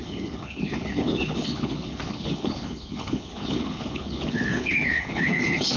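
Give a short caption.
Young Dalmatian puppies tussling over cloth toys on a blanket, a steady soft scuffling and rustling.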